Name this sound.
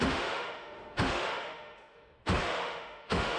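rifle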